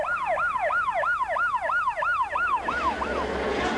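Ambulance siren in a fast yelp, its pitch sweeping up and down about three times a second. It cuts off about three and a half seconds in, giving way to a steady rush of noise.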